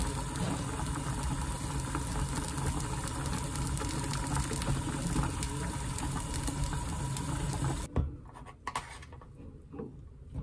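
Pork boiling hard in water in an aluminium pot on a gas stove: a steady bubbling. About seven and a half seconds in it cuts off, and a few light taps and clicks follow as a spoon scoops minced garlic from a plastic tub into a glass mug.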